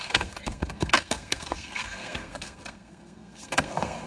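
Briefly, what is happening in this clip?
Skateboard riding a ramp bowl: wheels rolling, with many sharp clacks and knocks of the board and trucks hitting the ramp and its coping.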